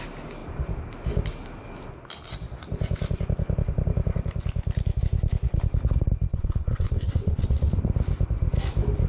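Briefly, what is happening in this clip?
Filleting knife slicing and scraping through whiting on a cutting board, in quiet clicks and scrapes.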